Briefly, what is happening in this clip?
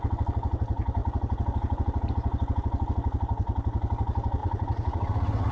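Motorcycle engine running in first gear down a steep descent, holding the bike back with engine braking.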